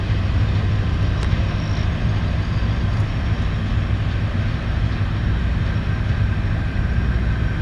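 Low, steady rumble of a departing diesel-hauled passenger train rolling away on the rails, with a faint thin high whine running through it and an occasional light click.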